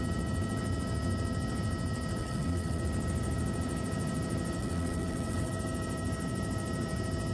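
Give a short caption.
Helicopter in steady cruising flight, heard from inside the cabin: a loud, unbroken mix of engine and rotor noise, with several steady high whining tones on top.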